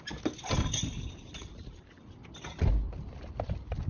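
A door being pushed open to the outside: handle and latch clicks and a rush of outdoor air noise, then a heavy low thump about three seconds in.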